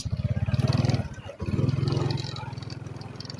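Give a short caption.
A small engine running.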